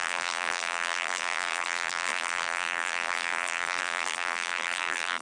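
A roomful of guests applauding, loud and steady, many hands clapping at once.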